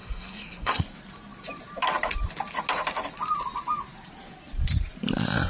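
Caged zebra doves (perkutut) calling faintly, with a few sharp knocks from a hanging bird cage being handled and a louder bout of handling noise near the end.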